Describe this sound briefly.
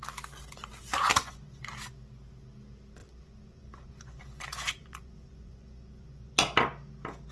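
Packaging being unpacked and handled by hand.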